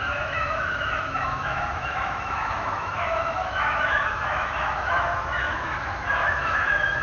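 Pack of beagles baying on a rabbit's track, several hound voices overlapping without a break.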